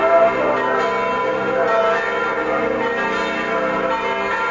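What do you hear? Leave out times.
Orthodox church bells ringing continuously, several bells sounding together in overlapping tones: festive ringing for a church procession.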